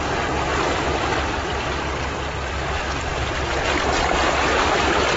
萊萊地質區, Gongliao District - waves
Rocks and waves, Very hot weather, Traffic Sound
Zoom H6 MS+ Rode NT4
Gongliao District, New Taipei City, Taiwan, 29 July 2014